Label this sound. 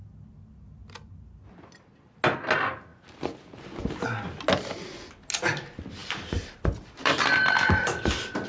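smashing objects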